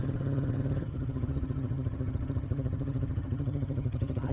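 Motorcycle engine running at low speed, a steady throbbing putter that eases off slightly about a second in.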